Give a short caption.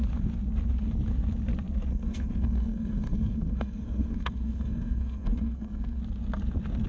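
Gotway ACM electric unicycle rolling over a loose gravel trail: a steady low rumble of wind buffeting the microphone and the tyre on the dirt, with scattered sharp ticks from small stones.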